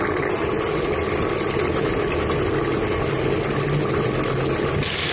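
Mutton curry cooking in an aluminium pot on the stove: a steady low rumble.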